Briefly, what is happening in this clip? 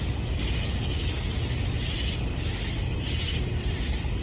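Crickets chirping at night.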